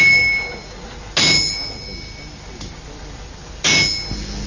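Hand hammer striking red-hot carbon steel on an anvil three times, at uneven gaps of one to two and a half seconds, each blow a metallic clang that rings briefly and fades. The blows come while the blade is being hand-forged to shape.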